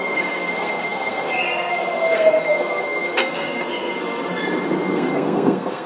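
Running noise heard from inside a Fukuoka City Subway 2000 series electric train, with a steady high tone and the motor whine falling in pitch as the train slows, and wheel squeal. A thump comes near the end, after which the noise drops.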